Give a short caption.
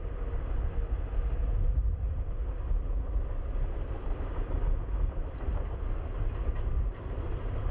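Heavy diesel construction machinery, bulldozers and dump trucks, running and working, a steady low engine rumble.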